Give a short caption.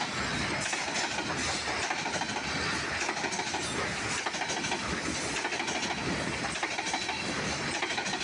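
Freight train of coal hopper wagons rolling past close by, the wheels clattering over the rail joints in a steady, rapid clickety-clack.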